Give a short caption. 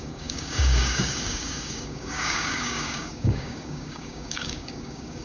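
Small plastic clicks and rubbing from hands working the parts of a 6-inch plastic action figure.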